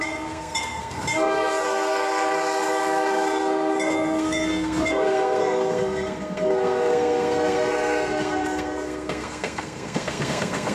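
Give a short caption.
GE C39-8 diesel locomotive approaching, its engine rumble slowly growing louder.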